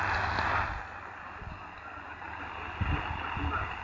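Degen DE1103 portable shortwave receiver tuned to 4010 kHz AM, playing a weak long-distance signal buried in static from its speaker. A loud rush of hiss for about the first second drops to a lower, steady static.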